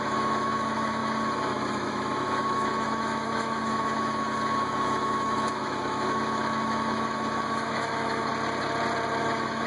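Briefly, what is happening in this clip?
International Cub tractor's four-cylinder flathead engine running steadily at low speed in first gear, pulling a cultivator through the soil.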